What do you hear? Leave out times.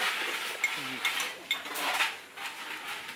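A utensil stirring and scraping food in a hot frying pan, with sizzling and metal clinks.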